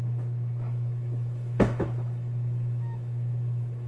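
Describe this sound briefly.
A steady low hum.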